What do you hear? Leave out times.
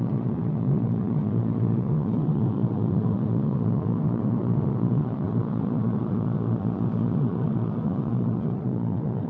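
Steady rumble of a BMW E92 3 Series heard from inside the cabin.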